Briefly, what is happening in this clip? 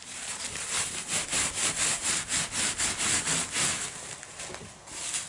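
A hand rubbing and scrunching a Lupilu size 3 disposable nappy, its plastic backing and padding rustling.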